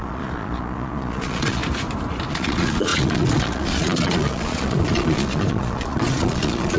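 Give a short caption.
Rustling and scattered sharp clicks from grapevine branches being handled and moved.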